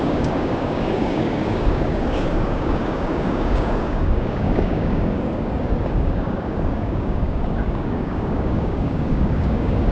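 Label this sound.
river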